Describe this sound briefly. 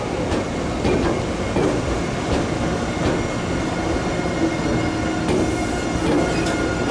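Tobu 100 series Spacia electric train moving past with clicking wheels and brief high wheel squeals.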